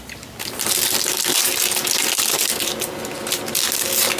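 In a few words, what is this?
card pack wrapper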